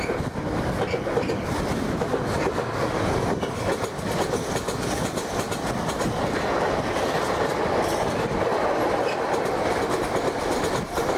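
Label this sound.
freight train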